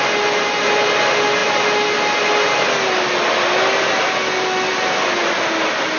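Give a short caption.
HobbyKing B-25 model aircraft's twin electric motors and propellers whining steadily in flight, over the rush of air past the airframe.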